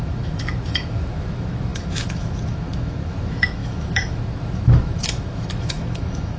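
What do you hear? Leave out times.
Scattered small clicks and taps of metal parts as a coffee grinder's electric motor and housing are handled.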